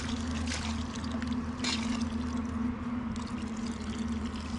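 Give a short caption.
Water poured from a kettle into a metal bowl of grain while a hand swishes and stirs the grain to wash it, with a few sharp knocks. A steady low rumble runs underneath and is the loudest sound.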